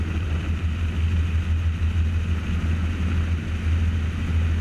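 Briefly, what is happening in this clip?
Helicopter in flight: its rotor and engine give a steady, loud low throb with a rushing hiss above it.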